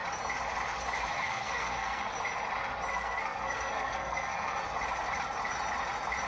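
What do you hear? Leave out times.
Model railroad freight cars rolling along the track: a steady, fast mechanical rattle of small wheels and running gear.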